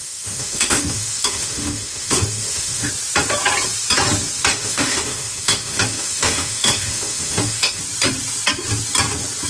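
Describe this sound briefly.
Chopped red onion and garlic sizzling in a dry stainless-steel Saladmaster electric skillet, cooked without any oil.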